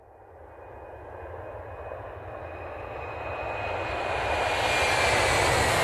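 A loud, steady roar that swells over several seconds, with a deep low rumble and a faint high whine slowly falling in pitch.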